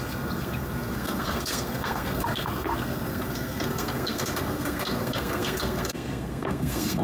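Tap water running into a stainless-steel sink while hands are rubbed and washed under it, with scattered small splashes and drips; faint and steady. It changes abruptly about six seconds in, followed by a few louder knocks.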